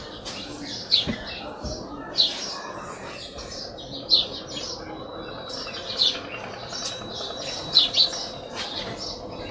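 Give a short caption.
Small birds chirping.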